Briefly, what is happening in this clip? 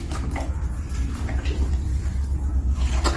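Hands kneading tamale masa with lard in a large pot: scattered soft squishes and slaps of the wet dough, over a steady low hum.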